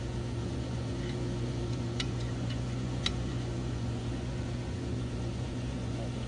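Steady low electric hum of shop machinery, with two light metal clicks a second apart as a homemade valve-spring compressor is set on an aluminium cylinder head.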